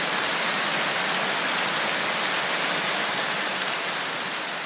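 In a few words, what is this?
hiss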